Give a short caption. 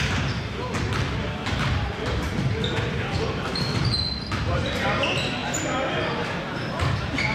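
Basketball being dribbled and bouncing on a hardwood gym floor, with short high sneaker squeaks and players calling out, all echoing in a large gymnasium.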